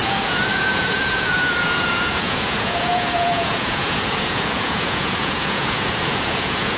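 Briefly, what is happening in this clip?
Fast, shallow river rushing over rocks near a waterfall: a steady, loud, continuous rush of white water.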